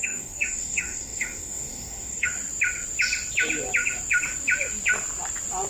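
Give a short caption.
Coppersmith barbet calling.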